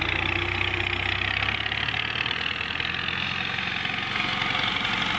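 Al-Ghazi tractor's diesel engine running steadily while the tractor drives past, dragging its lowered rear blade through loose sand. The engine's low note shifts about one and a half seconds in.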